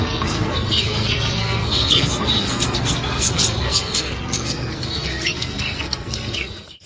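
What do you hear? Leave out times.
A dense chorus of many caged finches and lovebirds chirping and twittering, high sharp chirps overlapping constantly.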